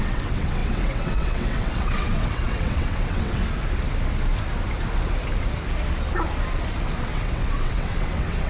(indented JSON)
{
  "title": "湯圍溝溫泉公園, Jiaosi Township - in Hot Springs Park",
  "date": "2014-07-21 19:18:00",
  "description": "in Hot Springs Park, Frogs sound\nSony PCM D50+ Soundman OKM II",
  "latitude": "24.83",
  "longitude": "121.77",
  "altitude": "15",
  "timezone": "Asia/Taipei"
}